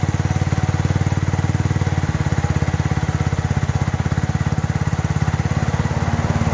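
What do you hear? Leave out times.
Liquid-cooled Yamaha single-cylinder motorcycle engine being kick-started: a couple of knocks.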